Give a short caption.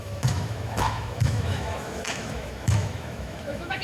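A volleyball being struck by players' hands and arms during a rally.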